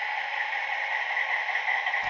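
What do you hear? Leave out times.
Sound decoder in a Piko model of the PKP SU45 diesel locomotive playing its diesel engine sound through the model's small speaker: a steady running drone.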